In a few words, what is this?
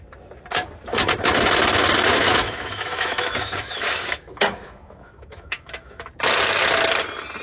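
impact wrench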